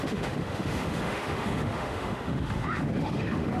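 Sea water sloshing and lapping at the surface, close to the microphone, with wind buffeting the microphone: a steady noisy wash.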